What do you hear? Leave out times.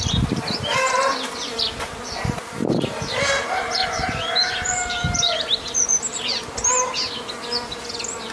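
Village yard sounds.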